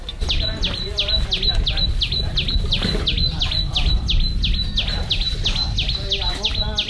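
A bird calling a fast, even series of sharp high chirps, each falling in pitch, about three or four a second, starting about half a second in, over a low rumble.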